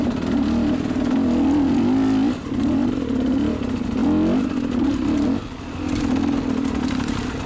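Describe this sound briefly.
Single-cylinder dirt bike engine being ridden, the throttle opened and closed over and over so the engine note rises and falls, with short lulls when the throttle is rolled off.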